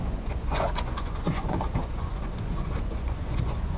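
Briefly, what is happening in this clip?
Hands handling a car's wiring harness and plastic connectors: scattered light clicks and rustling.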